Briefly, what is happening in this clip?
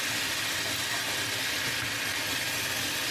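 Sliced bitter melon sizzling in a hot frying pan with tomato, onion and garlic as it is stirred with a wooden spatula: a steady sizzle.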